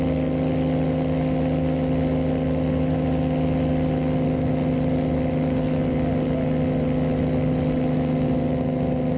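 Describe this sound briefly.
Ultralight trike's engine and propeller running at a steady cruise in flight: a constant, unchanging drone.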